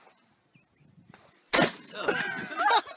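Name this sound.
shotgun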